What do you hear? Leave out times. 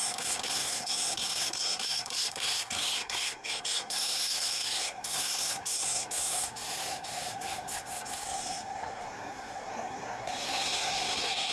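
Turning tool shaving a spinning wood blank on a lathe: a scraping, shaving noise in many short strokes over the steady hum of the running lathe.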